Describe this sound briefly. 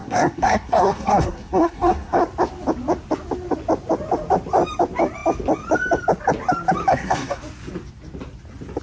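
Young American Staffordshire Terrier puppies whimpering: a few drawn-out, falling whines early.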